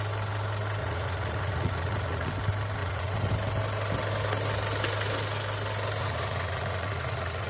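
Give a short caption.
Volkswagen 1.4 TSI (CAXA) turbocharged four-cylinder petrol engine idling steadily.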